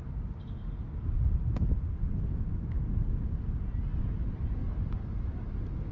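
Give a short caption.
Wind rumbling on the microphone.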